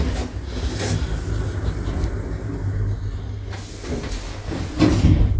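Doors of a 2018 lift working: a run of clicks and knocks over a steady low hum, with the loudest knock just before the end.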